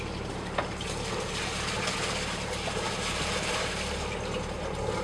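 A sailing yacht's engine idling steadily under a constant rush of water, with a single short click about half a second in.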